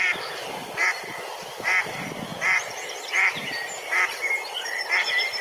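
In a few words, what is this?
duck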